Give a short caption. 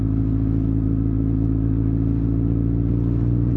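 Suzuki GSX-S1000's inline-four engine running steadily at highway cruising speed. The revs rise a little.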